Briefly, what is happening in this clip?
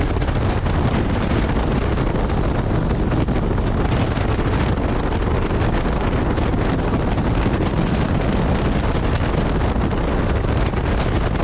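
Open-cockpit biplane's piston engine and propeller running steadily while the plane rolls on the ground, with wind rushing over the microphone.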